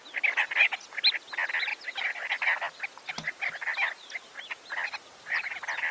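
A flock of sandgrouse giving flight calls: many short, throaty calls in quick, overlapping succession. These are the contact calls that keep the flying group together and draw in other birds.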